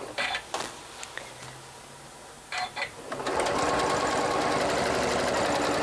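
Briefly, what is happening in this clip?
Sewing machine stitching in two steady runs at a fast, even rhythm.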